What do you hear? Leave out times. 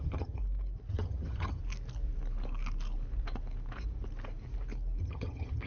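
Close-miked chewing of chicken fajitas and cilantro rice: a continual run of wet mouth clicks and smacks, with a steady low hum underneath.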